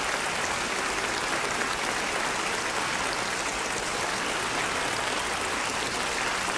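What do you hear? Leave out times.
Concert-hall audience applauding steadily, a sustained ovation calling the performers back for a bow.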